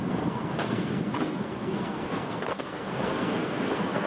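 Mako center-console boat with a single Mercury 150 outboard running hard through rough inlet waves. Engine noise blends with rushing spray and water, and the hull slaps sharply on the waves several times.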